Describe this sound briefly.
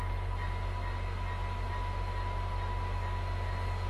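VIA Rail EMD F40PH-2 diesel locomotives idling at a standstill: a steady low diesel drone with a thin, steady high-pitched tone over it.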